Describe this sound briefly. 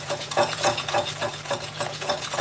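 Small wire hand whisk beating an egg with sugar in a ceramic bowl.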